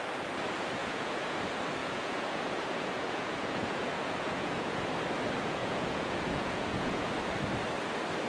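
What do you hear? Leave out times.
Surf breaking on a sandy beach: a steady, even rush of sea noise.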